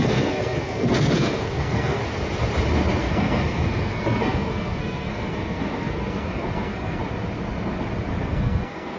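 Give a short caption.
Electric train passing over rail joints.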